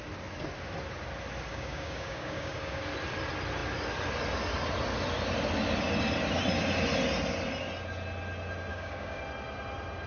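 New Jersey Transit multilevel passenger train rolling past on the rails with a steady rumble. It builds to its loudest about five and a half to six and a half seconds in, then drops off around seven and a half seconds in to a lower steady hum.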